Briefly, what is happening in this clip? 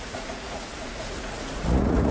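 Steady rain falling.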